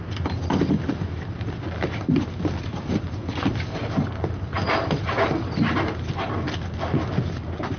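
German Shepherd puppies scuffling and play-fighting on shredded paper bedding in a plastic pool pen: a busy run of paw scratches, paper rustles and small knocks, busiest in the middle, with a few short low puppy grunts.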